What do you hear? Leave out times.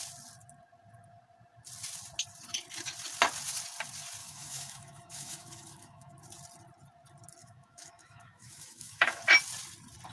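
Chopsticks mixing salted shredded cabbage in a glass bowl: scattered light clicks and scrapes against the glass.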